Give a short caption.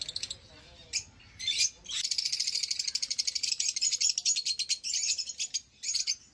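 A flock of caged Fischer's lovebirds chattering: shrill, rapid chirps and squawks in several bouts, with short lulls between them.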